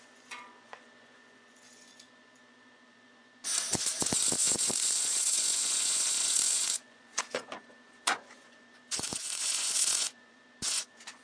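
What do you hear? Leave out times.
MIG welder arcing on body sheet steel.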